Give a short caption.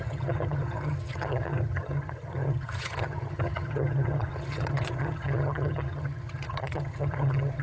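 Choppy sea water splashing and slapping against a surfski's hull in irregular bursts, over a steady low rush, while it is paddled downwind.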